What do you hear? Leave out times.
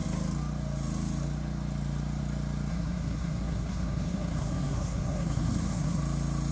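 Briggs & Stratton 12.5 HP gas engine of a mini excavator running steadily while the boom and bucket are worked, its pitch shifting slightly now and then as the hydraulics take load.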